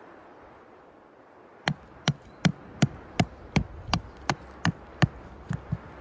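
A hand-held rock striking the head of a thin metal tent stake, driving it into the ground through a tarp's webbing loop. About ten evenly spaced blows, close to three a second, begin about one and a half seconds in, followed by two lighter taps near the end.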